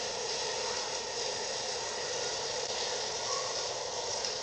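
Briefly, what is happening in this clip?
Steady rush of running water, trickling and dripping without a break.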